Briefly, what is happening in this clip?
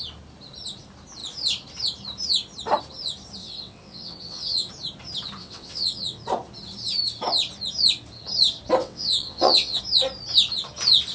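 Chicks peeping.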